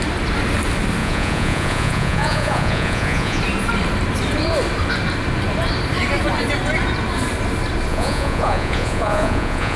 ShuangCheng Park, Taipei City - in the Park
in the Park, Environmental Noise, A group of foreign workers in the park to celebrate the birthday
Sony PCM D50+ Soundman OKM II
Zhongshan District, Taipei City, Taiwan, 27 April 2014